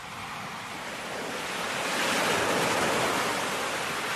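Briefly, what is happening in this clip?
Sea waves washing in.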